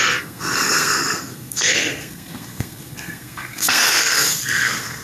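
Kittens hissing: a series of short, faint, breathy hisses, with a sharper, louder one about one and a half seconds in and the loudest nearly four seconds in. It is the defensive warning of young kittens that don't want to be approached.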